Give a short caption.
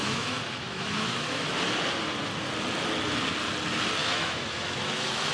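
Several full-size demolition derby cars running hard, their engines revving up and down over one another, with loud crashes now and then as the cars ram into each other.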